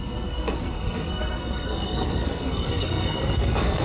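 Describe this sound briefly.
Hiroden Green Mover LEX low-floor tram no. 1003 pulling out and rolling close past.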